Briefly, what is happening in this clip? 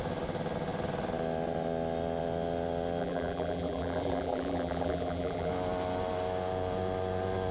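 Yamaha SS motorcycle engine running under way.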